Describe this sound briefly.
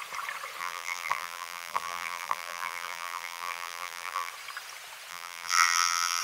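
Scuba diver breathing through a regulator, faint: exhaled bubbles gurgling and crackling.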